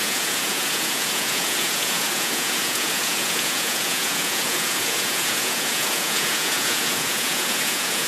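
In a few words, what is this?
rain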